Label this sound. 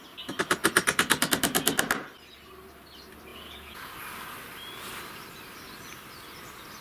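hammer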